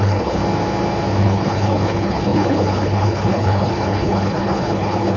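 Steady low machine hum with a slight uneven pulsing.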